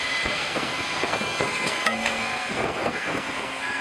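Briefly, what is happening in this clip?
Aerial ladder fire truck's diesel engine running steadily.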